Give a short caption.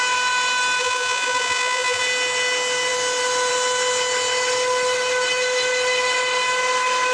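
Router spindle on a homemade CNC machine running at a steady high whine as its bit mills a pass along a walnut log, with the rushing noise of the cut underneath.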